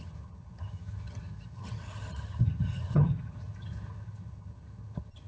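A cast-iron hand plane being handled and put down on a wooden workbench. A few dull thuds about two and a half seconds in are followed by one sharp knock, the loudest sound, with a little ring after it. A small click comes near the end.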